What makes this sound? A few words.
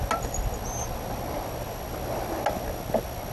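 hex key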